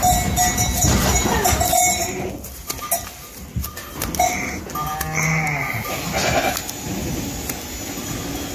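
Sheep bleating several times, mixed with short sharp clicks of hand-held hoof shears snipping a sheep's overgrown hoof.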